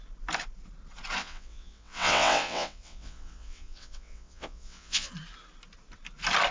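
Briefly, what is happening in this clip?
Long-handled digging tool chopping and scraping into packed earth and gravel on a cave floor.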